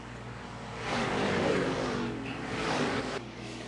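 Dirt-track hobby stock race cars' engines going by, the engine noise swelling about a second in with its pitch dropping as they pass, then falling away suddenly at a cut.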